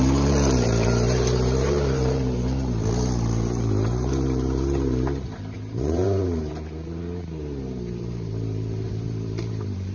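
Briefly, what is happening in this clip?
Lifted off-road pickup truck's engine working under load while rock crawling.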